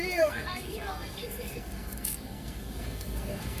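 Steady low rumble of a moving bus heard from inside its cabin, loud enough to compete with talk; a voice speaks briefly near the start.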